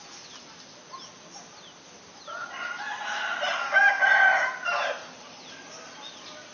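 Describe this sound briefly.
Domestic roosters crowing.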